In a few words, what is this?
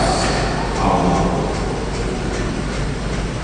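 room tone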